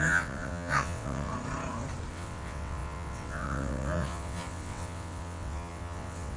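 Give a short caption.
Boxer dogs vocalising as they play-fight.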